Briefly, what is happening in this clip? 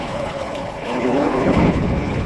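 72-volt Rawrr Mantis electric dirt bike riding along a dirt trail.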